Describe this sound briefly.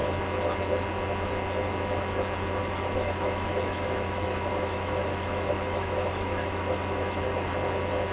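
Steady electrical hum with a constant hiss beneath it, unchanging throughout.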